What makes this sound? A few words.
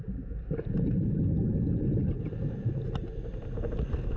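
scuba bubbles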